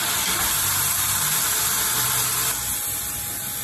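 Vegetable oil sizzling steadily in a wok as lotus root slices deep-fry to golden and crisp. About three seconds in, the sizzle drops to a quieter level.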